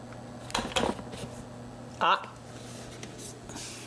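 Two sharp clicks close together about a second in, then a short wordless vocal exclamation around two seconds in, the loudest sound. A faint steady low hum runs underneath.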